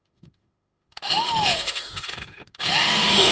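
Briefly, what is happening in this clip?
Cordless angle grinder with a cut-off wheel cutting metal on a rotary cutter's slipper clutch.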